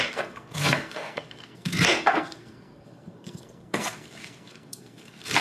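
Large kitchen knife shredding a head of cabbage on a cutting board: about five separate cutting strokes at uneven gaps, each a sharp, brief sound of the blade going through the leaves onto the board.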